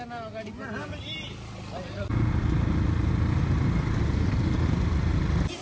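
A few words of men's speech, then a loud, steady low vehicle rumble for about three seconds that starts and stops abruptly.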